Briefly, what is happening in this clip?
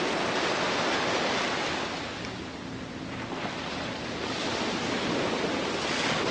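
Surf breaking on the beach, with wind buffeting the microphone.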